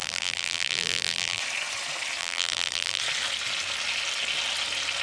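Seasoned steaks sizzling in hot oil in a De Buyer iron skillet, a steady frying hiss that gets louder about half a second in as the meat goes in.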